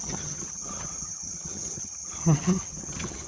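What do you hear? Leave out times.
Steady high-pitched chorus of night insects, with footsteps and rustling of someone walking through brush.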